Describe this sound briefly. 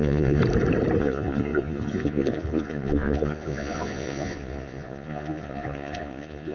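Scuba breathing heard through an underwater camera housing.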